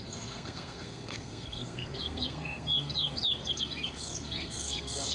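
Caged songbird singing: a quick run of short chirps and sliding whistles, sparse at first and then denser and louder from about one and a half seconds in. A single sharp click about a second in.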